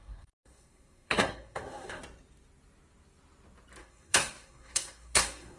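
A knock and clatter of a wok on a gas stove, then three sharp clicks about half a second apart as the stove's burner knob is turned.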